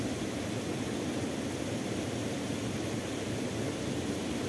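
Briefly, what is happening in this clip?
Small waterfall spilling over a weir into a river pool: a steady, unbroken rush of water.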